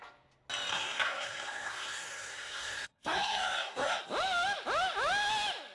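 Pneumatic drill cutting a hole through a steel frame tube. A hissing, whining cut lasts about two seconds, then after a brief break comes a run of about five whines that rise and fall in pitch as the bit bites and frees up. It stops about a second before the end.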